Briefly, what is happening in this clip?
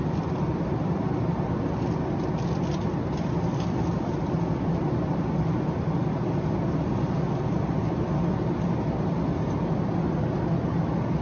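Steady cabin drone of a Boeing 767-400 in cruise: engine and airflow noise, heaviest in the low range, with a few faint light ticks here and there.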